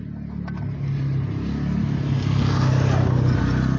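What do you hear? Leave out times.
A passing motor vehicle.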